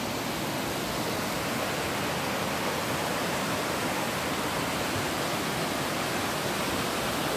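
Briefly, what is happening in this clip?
Water of Trool rushing over white-water rapids below a footbridge.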